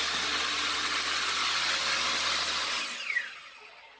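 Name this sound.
power saw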